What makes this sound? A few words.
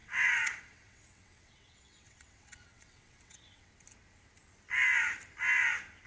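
crow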